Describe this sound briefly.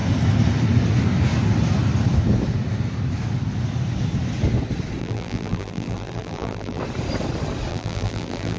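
Freight train of open coal wagons rolling past: a steady low rumble of wagon wheels on the rails.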